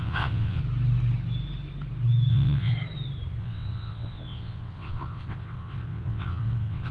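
Cardboard box and paper packaging handled and pulled open, with a sharp click under half a second in and a few faint ticks and scrapes, over a steady low rumble that swells twice.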